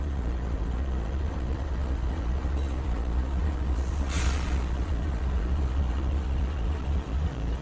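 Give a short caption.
Diesel freight locomotives, a Norfolk Southern unit leading Union Pacific units, running with a steady deep engine rumble that grows louder as they come close and pass.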